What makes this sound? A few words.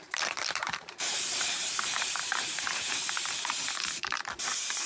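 hiss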